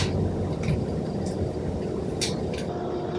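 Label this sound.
room tone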